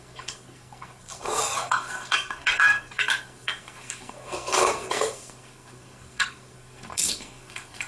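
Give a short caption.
Close-up eating sounds: a wooden ladle and chopsticks clinking and scraping against a thin aluminium ramen pot and small metal bowl.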